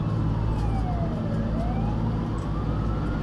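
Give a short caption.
Fire engine's siren in a slow wail.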